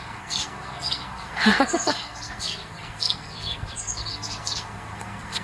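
Black-capped chickadee calling: a quick run of short, high chip notes throughout. About one and a half seconds in there is a brief, louder sound, lower in pitch and voice-like.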